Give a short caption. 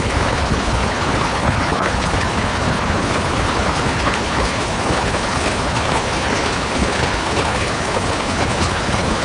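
Steady rain falling on the fabric of an inflatable tent, heard from inside.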